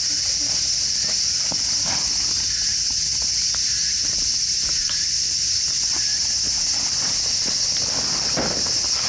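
A loud, steady, high-pitched insect chorus with no letup, over scattered light clicks and rustles of camping gear being handled. The rustling grows near the end as a canvas tarp is pulled out and unfolded.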